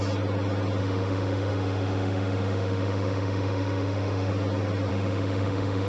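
A steady low hum with a faint hiss behind it, unchanging throughout.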